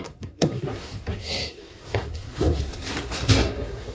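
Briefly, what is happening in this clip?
Baku fighting pigeons cooing in low, repeated calls.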